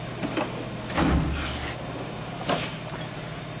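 Steel tool chest drawers being shut and pulled open on their slides: a few light clicks, a louder rumbling slide about a second in, then more knocks and a click. A steady low hum runs underneath.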